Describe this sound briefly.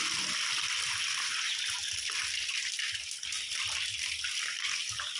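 Shallow pond water splashing and sloshing as crowded fish thrash and a plastic basket is scooped through them, with water trickling back out of the basket.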